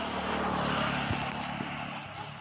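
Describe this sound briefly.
A motor vehicle passing by.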